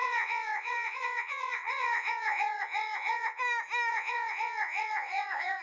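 A woman's voice making a rapid run of high, squeaky dolphin-like calls, about three a second, each sliding in pitch: her vocal 'dolphin light language', meant as channelled dolphin speech.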